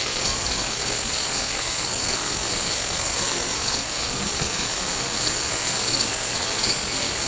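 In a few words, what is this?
insects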